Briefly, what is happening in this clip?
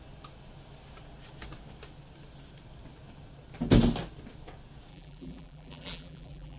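Sparse clicks and knocks of a plastic laptop chassis and keyboard being handled while a keyboard ribbon cable is fed through and routed.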